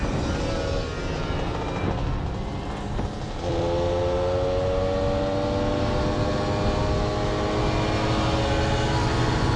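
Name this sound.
moped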